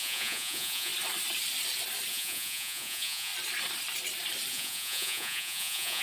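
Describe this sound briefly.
Potato and pointed gourd pieces sizzling steadily in hot oil in a metal wok, with a few sharp clicks of a metal spatula against the pan as they are stirred.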